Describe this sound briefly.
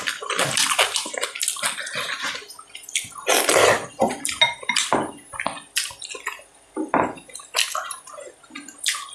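Close-miked wet eating sounds: squelching as rice is mixed with potato and egg curry by hand, and chewing, in many irregular short clicks and pops.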